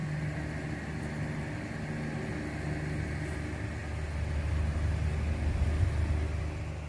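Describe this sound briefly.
An engine running steadily.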